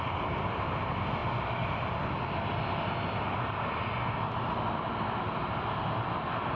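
Jet engines of a taxiing Boeing 747 running at low taxi power: a steady rushing noise with a faint high whine.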